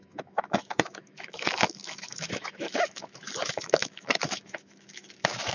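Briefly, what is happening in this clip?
A box of 2017 Panini XR football cards and its foil packs being handled and opened: irregular crinkling, rustling and sharp clicks of cardboard, plastic tray and foil wrapper.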